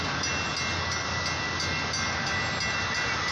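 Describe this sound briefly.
Metra bilevel commuter train rolling past over a grade crossing.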